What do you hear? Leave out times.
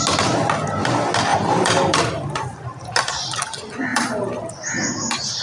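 Metal spoons clinking and scraping against trays of rice as two people eat: a run of sharp, irregular clicks.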